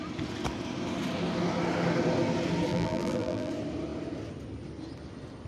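A motor vehicle passing by, its engine and road noise swelling to a peak about two seconds in and then fading away. A single sharp click sounds just under half a second in.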